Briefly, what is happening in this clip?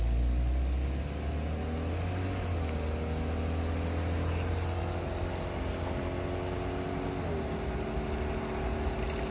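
A 1993 Toyota Land Cruiser's engine and exhaust, fitted with cheap aftermarket catalytic converters, heard from inside the cab while driving. A deep steady drone whose engine note climbs and drops back several times as it pulls away and accelerates.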